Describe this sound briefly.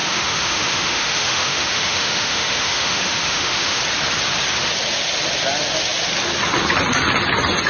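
Hail coming down hard, a dense steady roar of hailstones pelting the ground.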